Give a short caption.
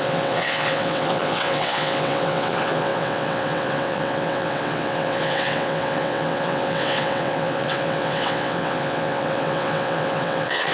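A steady mechanical hum with two unchanging pitches, broken by scattered short clicks and knocks, a few of them sharp and loud.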